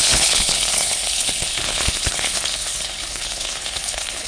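Pounded ginger-garlic paste sizzling in hot oil in a steel kadai, with scattered crackles. The sizzle is loudest just after the paste goes in and eases off gradually.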